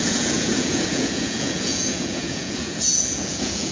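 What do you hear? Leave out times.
Mixed freight cars of a BNSF manifest train rolling past: a steady rumble of steel wheels on the rails.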